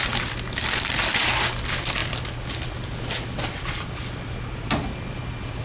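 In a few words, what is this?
plastic bag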